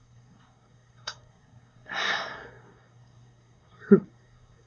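A woman's audible sigh, a long breath out, preceded by a short mouth click and followed about two seconds later by a brief voiced sound.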